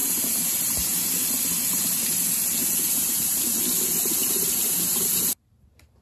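Kitchen tap running full onto a rubber gas mask in a stainless steel sink, the water splashing as grated cheese is rinsed out of it. The water cuts off suddenly about five seconds in, leaving a couple of faint short knocks near the end.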